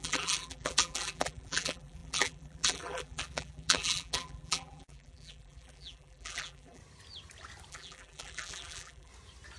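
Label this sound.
ladle and pot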